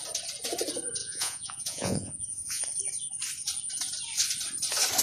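Racing pigeons cooing in their loft, low and drawn out, about a second in and again about two seconds in, amid scattered light clicks and rustles.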